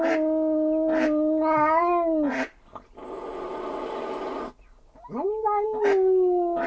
While a hen mallard guards her ducklings in the middle of my pond 2 cats argue. They might have been responsible for the losses to the brood over this week.